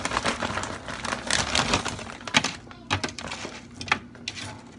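Plastic bag crinkling and rustling as a hand rummages in it, with irregular clicks and taps of frozen chicken pieces being taken out and set down on a baking tray.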